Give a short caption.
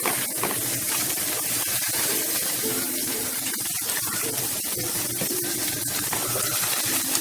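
Small Tatkeni fish frying in hot oil in a non-stick pan: a steady sizzle, with a spatula now and then nudging and turning the fish.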